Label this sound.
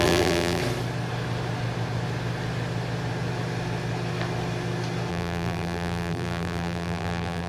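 neon transformer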